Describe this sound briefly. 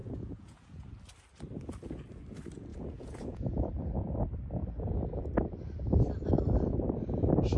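Wind buffeting the microphone in uneven low rumbling gusts, with the crunch of footsteps and small clicks as a hiker walks a grassy, stony mountain path.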